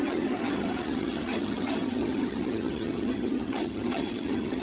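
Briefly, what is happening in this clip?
Bangladesh Railway intercity passenger coaches of the Benapole Express rolling past close at speed: a steady rumble of wheels on rail, broken by repeated sharp clicks as the wheels cross rail joints.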